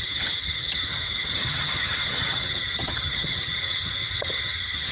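Insect chorus, a steady high-pitched trill, with a few faint clicks and one sharper click about four seconds in.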